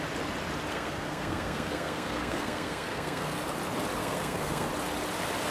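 Floodwater of the overflowing DuPage River rushing steadily, with a faint low hum underneath.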